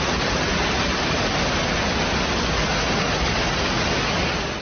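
Steady rushing of a waterfall close by, an even hiss with no pitch to it, cut off abruptly about four and a half seconds in.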